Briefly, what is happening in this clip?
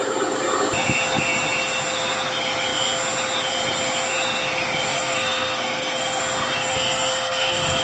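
RevAir reverse-air hair dryer running steadily: a constant rush of air with a steady hum under it, its suction wand drawing a section of hair through to dry it.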